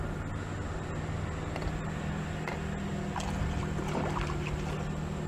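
Steady low hum from the bass boat, with a few faint splashes and taps about two and a half and four seconds in as a barely hooked smallmouth bass thrashes at the side of the boat.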